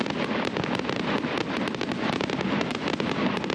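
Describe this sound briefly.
Fireworks going off.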